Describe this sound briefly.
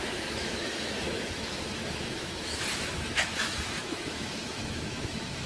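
Freight train hopper cars rolling past on jointed track with a few clacks.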